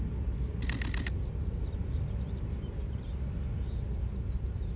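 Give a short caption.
Outdoor ambience.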